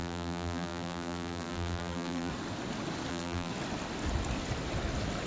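A fast, shallow mountain stream rushing over rocks: a steady, unbroken rush of water.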